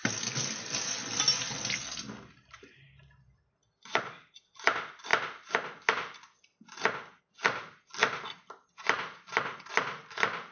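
Water running for about two seconds, then a knife chopping steadily on a cutting board, about two strokes a second.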